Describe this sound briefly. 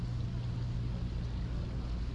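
Water running in the live-seafood tanks of street fish stalls, over a steady low hum of pumps and general street noise.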